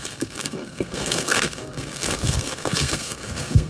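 Clear plastic shrink-wrap being torn and crinkled off a large hardcover book: irregular rustling and tearing, loudest about one and a half seconds in.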